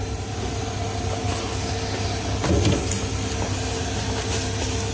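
Steady low machine hum with a faint constant tone from the K40 laser cutter, with a couple of light knocks about two and a half seconds in.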